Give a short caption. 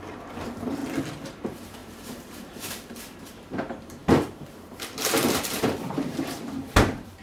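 A metal measuring spoon clinking and knocking against a plastic measuring jug as seasonings are measured in.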